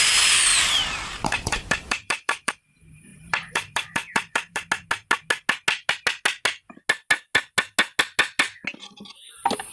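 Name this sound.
hammer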